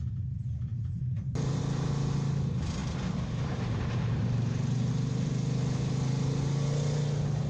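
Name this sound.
race car engine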